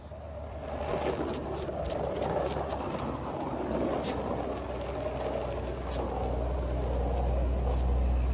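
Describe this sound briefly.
Three drawn-out, wavering yowls from a pet animal.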